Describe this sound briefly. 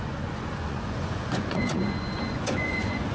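2012 Toyota Alphard's power sliding door.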